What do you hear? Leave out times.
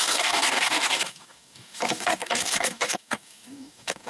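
Dry crackling and rustling broken by scattered sharp knocks: green bamboo poles being handled and worked with a machete over dry grass and brush.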